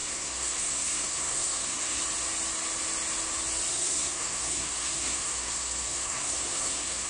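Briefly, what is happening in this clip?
Handheld hair dryer running steadily, a motor hum under a rushing hiss of air, as hair is blow-dried over a round brush.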